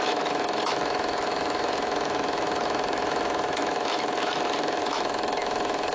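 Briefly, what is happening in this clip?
Steady mechanical hum holding several fixed tones.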